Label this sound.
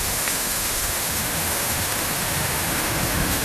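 rain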